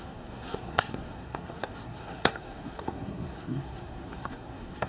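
Paper being folded and creased by hand, giving scattered sharp crackles and clicks. The loudest come about a second in and about two and a half seconds in.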